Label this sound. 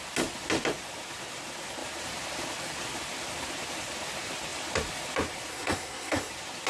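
bamboo strikes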